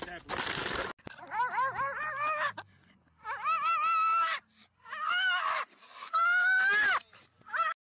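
A short noisy burst in the first second. Then a young husky-type dog howls: first a string of short rising-and-falling howls, then longer held howls with gaps between them, the last one rising in pitch.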